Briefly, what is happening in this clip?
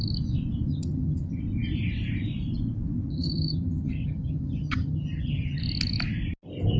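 Birds calling.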